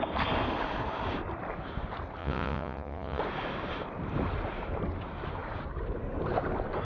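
Ocean water sloshing and splashing around a camera held at the water's surface in small surf, with wind buffeting the microphone.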